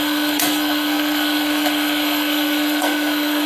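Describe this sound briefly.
Steady hum of a finished ROBO R1 3D printer standing idle with its fan still running, under a few sharp plastic clicks as the printed ABS parts are lifted off the glass bed and handled.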